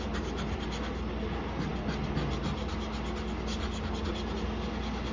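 Graphite pencil scratching on drawing paper in many quick, short strokes, faint, over a steady low hum.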